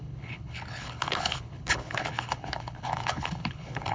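Paper rustling and crinkling as a picture-book page is turned, heard as a string of short, irregular crackles.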